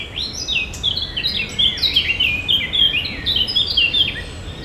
Binche, Belgium - On the spoil pile
On the huge spoil pile, Eurasian Blackcap concerto. Also people working in their home with a small bulldozer, massive planes coming from Charleroi airport and police driving on the road. If listening with an helmet, a special visitor on 19:21 mn ;-)
10 May 2018